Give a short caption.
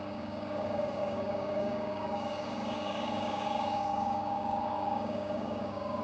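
Light clicks and knocks of hand tools and a caliper being handled.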